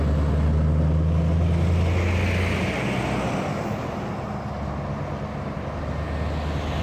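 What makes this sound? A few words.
truck engine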